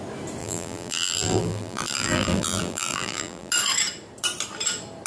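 Metal spoon scraping and clinking against the inside of a bowl in a series of short, irregular strokes, starting about a second in, as thick curd is scraped out.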